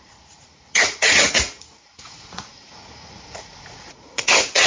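Cotton fabric strips torn by hand, two short ripping tears: one about a second in, one near the end.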